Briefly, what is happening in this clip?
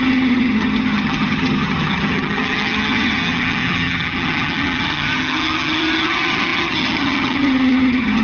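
A Legend race car's Yamaha four-cylinder motorcycle engine, heard loud from inside the cockpit at racing speed. Its pitch climbs steadily as the car accelerates.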